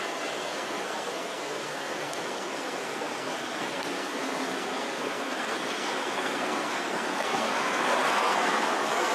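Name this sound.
street ambience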